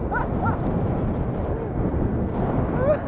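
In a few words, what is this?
laughter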